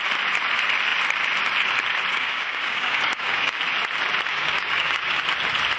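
Large audience applauding steadily, a dense clatter of many hands clapping.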